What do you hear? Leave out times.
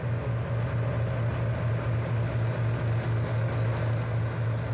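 Consolidated PBY-5A Catalina's twin Pratt & Whitney R-1830 radial engines running at low power as the flying boat taxies: a loud, deep, steady drone with a fast beat.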